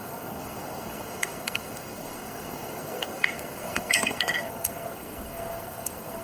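A few faint ticks, then one sharp clink about halfway through, followed by a quick cluster of clinks and rattles with a brief ringing tone, as small hard objects are handled and set down.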